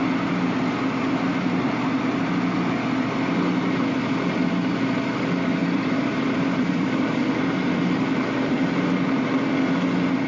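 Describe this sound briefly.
Drill press running steadily with a hum that pulses slightly and regularly, spinning a Corian ring on a rubber expanding sanding mandrel while sandpaper is held against the ring to sand its sides.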